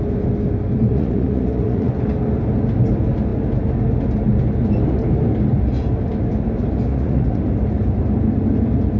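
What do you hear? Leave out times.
Tram running along its line: a steady low rumble of wheels on rails.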